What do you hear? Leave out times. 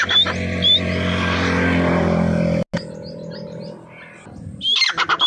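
Grey francolin calling.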